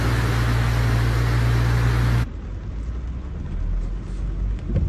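Loud steady rush of heavy rain and floodwater in a street, with a low steady hum underneath. About two and a half seconds in it cuts abruptly to a much quieter, duller water noise.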